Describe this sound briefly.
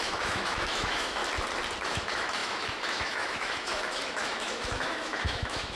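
A small audience clapping.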